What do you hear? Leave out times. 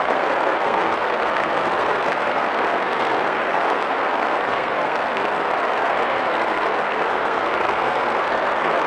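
Steady rush of airflow and propeller noise picked up by a small fixed-wing drone's onboard camera in flight.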